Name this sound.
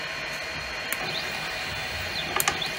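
stepper motor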